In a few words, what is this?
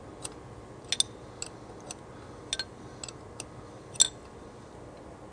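ratchet wrench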